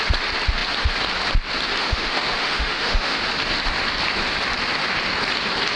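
A hall full of students applauding steadily, a dense even clatter of many hands clapping, with a few dull low thumps mixed in.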